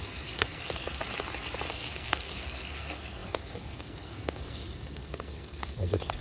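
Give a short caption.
Pork loin steaks sizzling in a frying pan on a gas canister stove.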